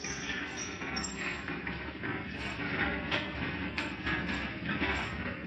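Portable drum concrete mixer running, a steady rumbling noise with frequent knocks and rattles as the drum turns the mix.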